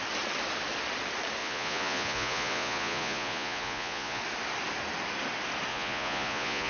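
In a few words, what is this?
ocean waves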